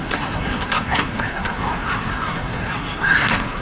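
A few sharp plastic-and-metal clicks from a capsule-toy vending machine as its crank is turned and a capsule is taken out, over faint voices and steady shop background noise.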